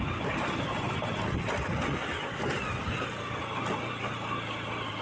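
CBZ motorcycle's single-cylinder engine running, with an irregular clattering over roughly the first three seconds that the rider puts down to a slightly slack drive chain, then settling to a steady hum.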